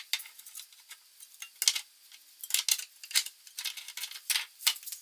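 Irregular metallic clinks and scrapes of a spanner and the radiator's metal fittings knocking against engine-bay parts while the radiator is worked into place, ending abruptly near the end.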